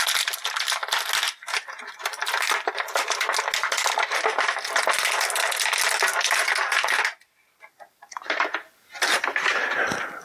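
Clear plastic blister packaging crinkling and crackling in rapid clicks as hands work a toy figure out of it. The crinkling breaks off about seven seconds in for a moment of silence, then resumes briefly near the end.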